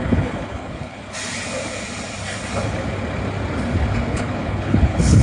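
Diesel city bus idling with a low rumble. About a second in, a loud hiss of released compressed air lasts over a second, and another short air hiss comes near the end: the air system venting as the bus gets ready to pull away.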